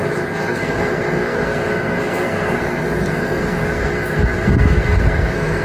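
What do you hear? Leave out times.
Steady mechanical hum of reef aquarium equipment such as pumps.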